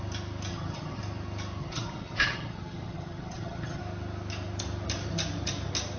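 Blacksmith's hammer striking red-hot iron on an anvil, light blows a few times a second as the bar end is curled into a scroll. One harder, ringing blow comes about two and a half seconds in, and a quick run of harder blows after about five seconds, over a steady low hum.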